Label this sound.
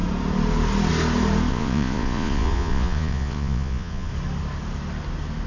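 car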